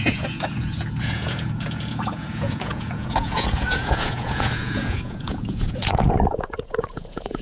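Low rumble of water slopping around a small boat while a spinning rod and reel are worked against a heavy fish, with scattered clicks and knocks of handling. A louder burst of knocking comes about six seconds in.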